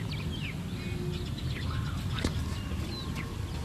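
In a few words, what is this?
birds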